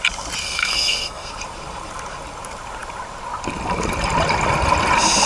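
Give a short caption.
Scuba diver breathing through a regulator underwater: three breaths, each pairing a burst of exhaled bubbles with the hiss of the regulator on the inhale.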